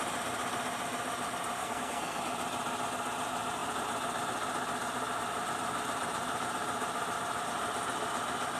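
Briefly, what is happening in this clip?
Combine harvester running steadily during rice harvesting, its engine and machinery giving a constant hum with a steady whine. Harvested rice grain pours from the auger spout onto the pile in the grain tank.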